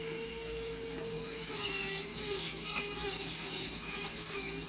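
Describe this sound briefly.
Dental-lab micromotor handpiece with an acrylic trimming bur grinding the acrylic plate of an upper orthodontic retainer, its motor whine wavering in pitch under load.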